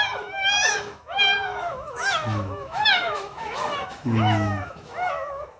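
A puppy about two weeks old crying in short, high, rising-and-falling squeals, about two a second.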